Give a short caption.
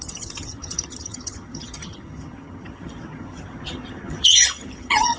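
An otter chewing and smacking on a slice of food, with many small wet clicks.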